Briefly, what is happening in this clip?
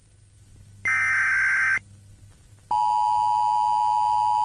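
Emergency Alert System broadcast tones.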